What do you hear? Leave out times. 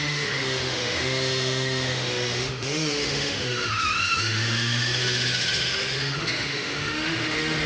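Chevrolet Chevette hatchback drifting in circles: its engine revs hard.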